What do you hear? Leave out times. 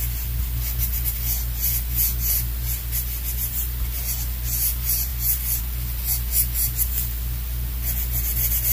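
Coloured pencil scratching faintly on a colouring book page in short, repeated shading strokes, over a steady low hum.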